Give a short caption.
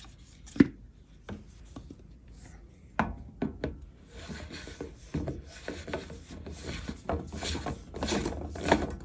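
Plastic RO filter housing for the carbon filter being handled and screwed by hand onto its cap: a few separate knocks.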